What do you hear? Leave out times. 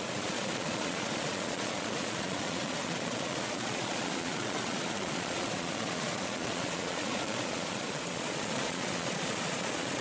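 Waterfall.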